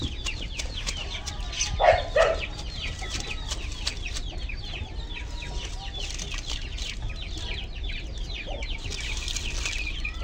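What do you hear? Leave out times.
Chickens clucking against a constant background of rapid, high bird chirping.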